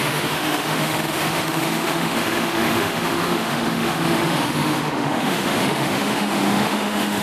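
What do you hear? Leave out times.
Stinger monster truck's engine running loud and revving up and down repeatedly as the truck drives.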